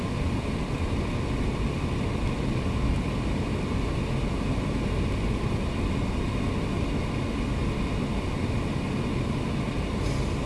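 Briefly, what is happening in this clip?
Steady low engine and road noise inside a moving car's cabin, picked up by a phone on the dashboard.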